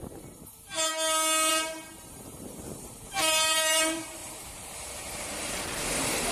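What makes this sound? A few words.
train horn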